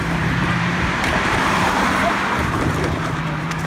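Road traffic at a level crossing: a car's steady low engine hum with tyre noise that swells in the middle and slowly fades.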